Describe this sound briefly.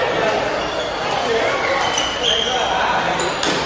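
Table tennis balls clicking off bats and tables, a few sharp knocks, over background talk in a large, echoing hall.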